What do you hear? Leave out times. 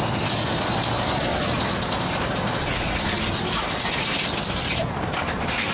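Hand wet-sanding an alloy wheel with 400-grit sandpaper: quiet scratchy rasping strokes.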